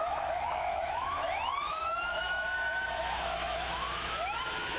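Emergency sirens from a passing fire ladder truck and police cars sounding together: a fast repeating yelp overlapping slower rising wails. Underneath is the low rumble of the truck's engine.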